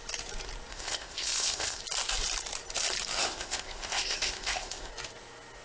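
Foil wrapper of a 2017 Donruss NASCAR hobby pack being torn open and crinkled by hand. A run of crackling tears is loudest in the middle and thins out near the end.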